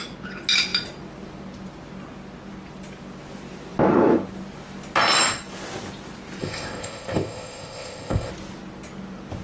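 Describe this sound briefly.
A metal utensil clinking against glass as jalapeno peppers are taken from a jar into a glass blender jar.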